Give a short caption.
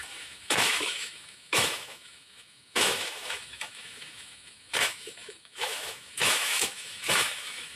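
Machete (bolo) chops slicing through grass and leafy stems as undergrowth is cleared by hand.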